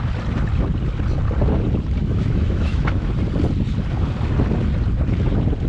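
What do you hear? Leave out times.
Steady wind buffeting the microphone aboard a Scruffie 16 wooden sailing dinghy under way, with water washing along the hull.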